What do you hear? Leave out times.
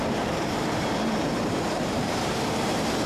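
E7/W7-series Shinkansen train running along a station platform.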